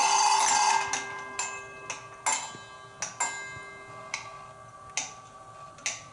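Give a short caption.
African grey parrot clambering over a wooden play perch: scattered sharp clicks of beak and claws on the wood.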